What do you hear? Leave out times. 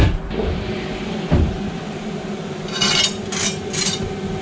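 Metal oven trays being slid out along the oven's runners and handled.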